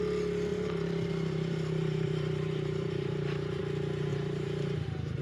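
Pit bike engine running at a steady, even speed, then easing off about five seconds in.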